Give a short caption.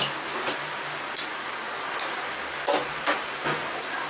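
Small metal tools, a set of hex keys and a small brass padlock, being set down and handled on a tabletop: scattered clicks and clinks.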